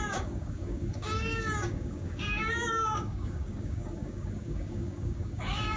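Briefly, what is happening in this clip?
A cat meowing over and over.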